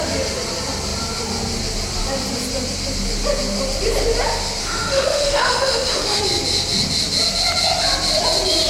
mosque Lapta Cami - children in mosque
3 August 2017, ~15:00